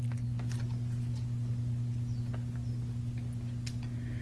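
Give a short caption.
A steady low hum, with a few faint, scattered clicks.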